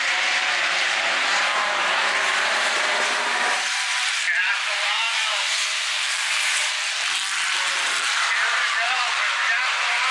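Several four-cylinder sport compact race cars running laps together on a dirt oval, their engines making a continuous loud drone. In the first few seconds a nearer car's engine tone stands out, then drops away sharply about four seconds in.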